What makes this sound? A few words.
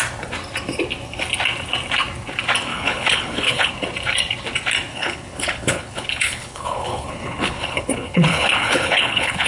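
chewing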